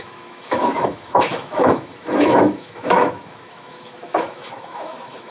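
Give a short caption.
Heavy rough-sawn timber plank being pulled off a stack: wood scraping against wood in a series of short strokes.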